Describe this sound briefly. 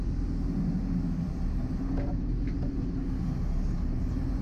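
JCB 4CX backhoe loader's diesel engine running under hydraulic load as the backhoe arm and bucket work the slope, heard from inside the cab.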